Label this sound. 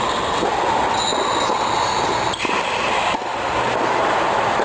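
tennis ball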